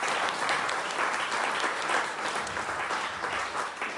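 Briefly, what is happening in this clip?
Audience applauding.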